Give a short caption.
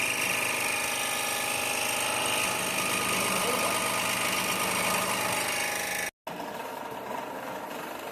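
Scroll saw running, its blade cutting a curve through a wooden board.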